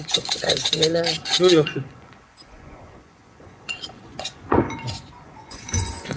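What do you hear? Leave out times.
Pestle pounding in a small mortar.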